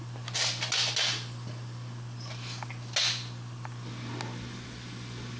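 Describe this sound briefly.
German wirehaired and shorthaired pointers sniffing at treats held close to their noses.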